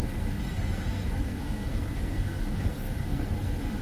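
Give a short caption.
Car driving at autobahn speed, heard from inside the cabin: a steady low rumble of engine and road noise.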